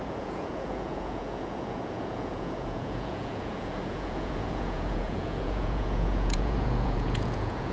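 Steady rushing of a fast-flowing river, with a low rumble of wind on the microphone swelling about four seconds in. Two faint clicks sound near the end.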